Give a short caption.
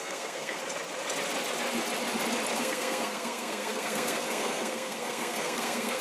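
Antique flat-belt-driven feed grinder running while grinding shelled corn.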